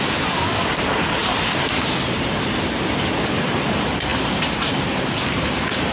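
Steady outdoor background noise, with a few faint short clicks, one about four seconds in and another near the end.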